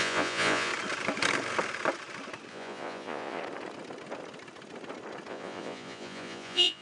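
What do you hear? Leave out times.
Yamaha V-Star 1100's air-cooled V-twin running through its exhaust pipes.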